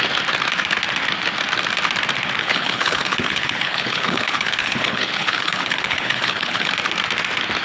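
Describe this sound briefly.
Wheels of a long string of HO-scale Walthers coal hopper cars rolling over model track: a fast, steady clicking clatter of many small metal wheels over the rail joints.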